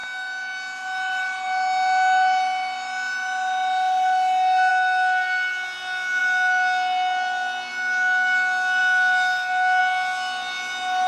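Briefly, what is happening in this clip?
Federal Signal 2001-130 rotating outdoor warning siren sounding a steady, unwavering tone for a tornado drill, the sound swelling and fading slowly as the horn turns.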